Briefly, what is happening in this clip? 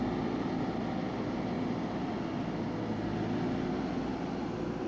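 Engine of a Kershaw MD-20 rail-mounted boom machine running steadily, a constant drone with a held low hum.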